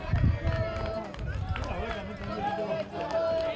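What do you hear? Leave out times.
Several voices shouting and calling out across an outdoor football pitch in short, high-pitched cries, with a few dull low thumps.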